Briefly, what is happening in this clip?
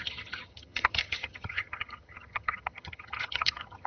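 A squirrel chewing and crunching a nut close to the microphone.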